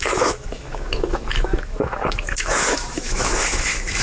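A person biting and chewing a chunk of skin-on meat coated in chili oil, close to a clip-on microphone, with irregular short clicks and smacks of the mouth.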